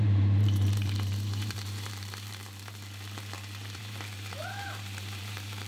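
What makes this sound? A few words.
frying pan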